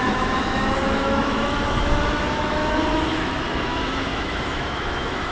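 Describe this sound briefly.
Electric train accelerating away: the whine of its traction motors, several tones together, rises slowly in pitch over a rumble, and the whole sound fades as it recedes.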